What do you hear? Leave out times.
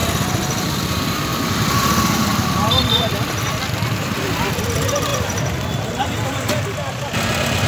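Motorcycle engines running amid busy street noise and indistinct voices of a crowd.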